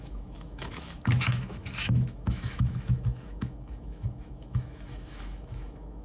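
A deck of tarot cards being handled on a tabletop: a few sharp taps and knocks about a second and a half to two and a half seconds in, then softer sliding and clicking as the cards are spread out across the table in a line.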